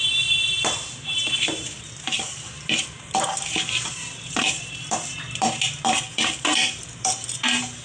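Metal spatula scraping and knocking against a metal kadai while stirring grated coconut and sugar over the flame, in irregular strokes about one or two a second. The sound drops out briefly near the end.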